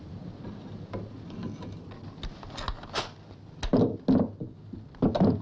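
Knocks and clunks of metal canisters being picked up and set down by remote manipulator tongs, light at first and loudest about three and a half seconds in and again near the end.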